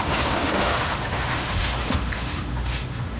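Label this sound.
water splashing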